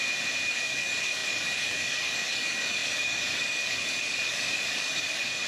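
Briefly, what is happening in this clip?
English Electric Lightning jet fighters' Rolls-Royce Avon turbojets running at ground idle: a steady loud rush of noise with a constant high-pitched whine on top.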